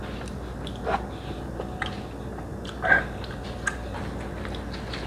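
Close mouth sounds of someone chewing a bite of pizza: soft wet chewing with a few short, crisp clicks, the loudest about two and a half seconds in.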